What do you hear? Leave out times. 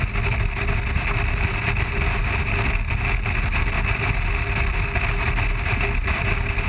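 Steady wind and road noise of a BMW R1200GS motorcycle cruising at an even highway speed, with the engine's low drone underneath and wind buffeting the camera's microphone.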